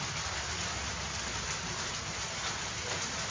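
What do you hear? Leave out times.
Steady hiss of even background noise, with a few faint ticks.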